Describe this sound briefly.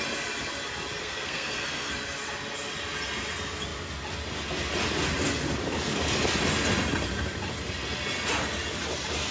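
Freight train of tank cars rolling past close by: steady rumble and clatter of steel wheels on the rails, with scattered clacks over rail joints, rising and falling in loudness as the cars go by.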